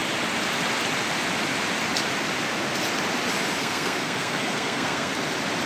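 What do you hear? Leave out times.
Shallow, fast river water rushing over gravel and stones in a steady, even wash.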